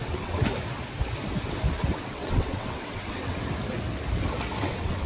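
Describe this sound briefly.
Wind buffeting the microphone.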